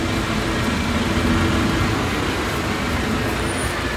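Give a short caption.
Articulated city buses driving slowly past at close range.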